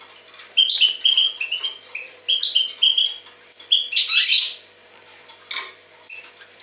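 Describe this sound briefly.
European goldfinch singing.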